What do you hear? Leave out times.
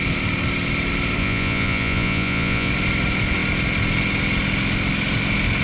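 1931 Indian 101 Scout's flathead V-twin engine running steadily as the motorcycle cruises along the road. Its note drifts gently up and down without any sharp revving, over a steady rush of noise.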